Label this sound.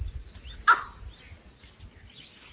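lion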